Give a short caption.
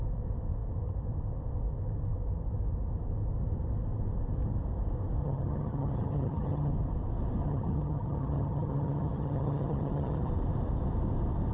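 BMW 330i driving along the road.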